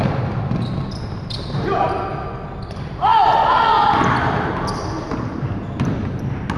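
Basketball bouncing on a wooden sports-hall floor and sneakers squeaking during a game, with players shouting, the loudest shout about three and a half seconds in. The sounds echo around a large hall.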